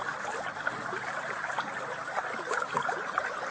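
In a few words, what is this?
stream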